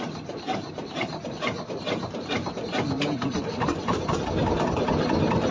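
Fishing boat's inboard engine being hand-cranked: rhythmic knocks about twice a second that quicken, then the engine catches about four and a half seconds in and keeps running, growing louder.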